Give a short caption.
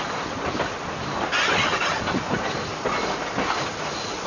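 Running noise of the 0-4-0T tank steam locomotive Jeddo Coal #85 rolling along the track, heard from on board: a steady rattle with irregular clicks and clanks from the wheels on the rails.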